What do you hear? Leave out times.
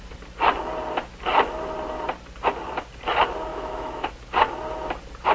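Rotary dial of a wall telephone being dialled.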